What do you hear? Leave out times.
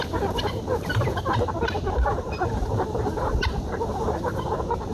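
A flock of chickens clucking quietly, many short calls overlapping, with a few faint clicks.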